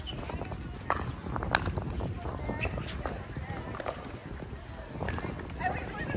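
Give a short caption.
Pickleball rally sounds: sharp, scattered pops of paddles striking a plastic pickleball, the loudest events, with shoe scuffs on the hard court. Indistinct voices from players on this and nearby courts carry on underneath throughout.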